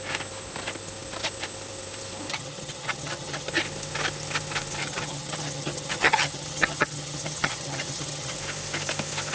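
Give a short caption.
Kitchen knife slicing raw chicken breast on a cutting board: quick taps each time the blade meets the board, in runs with short pauses.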